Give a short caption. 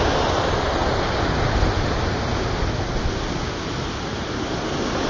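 Sea surf breaking on a rocky shore, heard from above as a steady rushing wash that swells and eases slowly.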